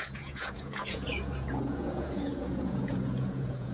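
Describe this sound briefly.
Fish being scaled and cut against a floor-mounted boti blade: repeated short, sharp scraping strokes of the blade on scales and flesh.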